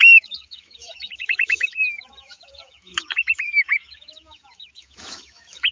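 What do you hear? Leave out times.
Francolins calling in bursts of rapid, high, evenly repeated chirps.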